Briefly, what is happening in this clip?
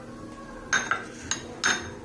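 A plastic spoon clinking against small glass spice bowls as salt and turmeric are scooped out, in a few short clusters of clinks.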